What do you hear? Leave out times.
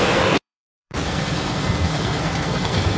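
Combine harvester running steadily under load, a dense engine and machinery hum with a steady drone.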